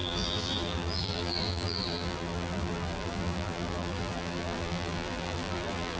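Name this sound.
songbird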